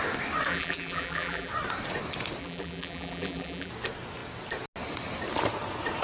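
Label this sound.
animal calls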